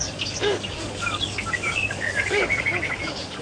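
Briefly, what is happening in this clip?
Several birds calling over the water.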